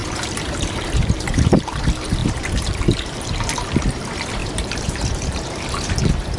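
Fresh water trickling from a boat's scupper and splashing onto a drinking manatee's snout and the water below, with irregular low splashes throughout.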